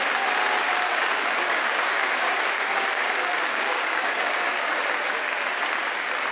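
Large audience applauding steadily in a big hall.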